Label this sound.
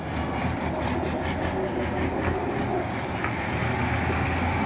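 truck engine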